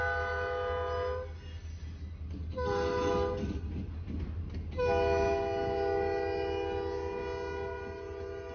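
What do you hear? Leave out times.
Diesel locomotive horn, on a Norfolk Southern SD40-2, blowing the grade-crossing signal.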